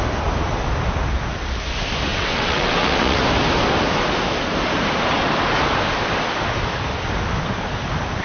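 Sea surf breaking and washing over the shallows: a steady rushing of waves, with wind buffeting the microphone.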